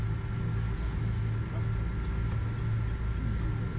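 Cabin noise of a Boeing 777-200ER taxiing on the ground: a steady low rumble from the idling engines and rolling airframe, with a faint steady hum above it.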